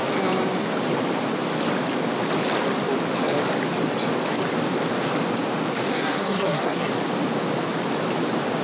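Steady rushing outdoor background noise, even throughout, with a few faint high ticks in the middle.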